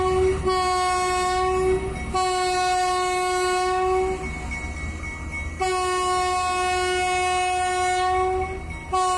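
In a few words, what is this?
locomotive horn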